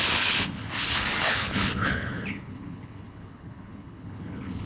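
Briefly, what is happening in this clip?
Handling noise from a phone being moved about in the hand.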